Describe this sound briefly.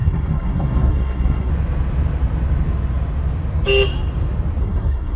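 Steady low engine and road rumble of a car driven slowly, heard from inside the cabin.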